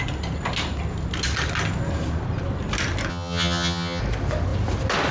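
Keys jangling and a floor lock clicking as a glass door is unlocked at floor level, a string of small metallic clicks and knocks. A louder burst of noise comes near the end.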